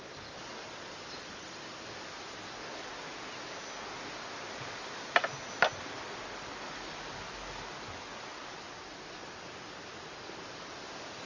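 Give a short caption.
Steady outdoor rushing noise.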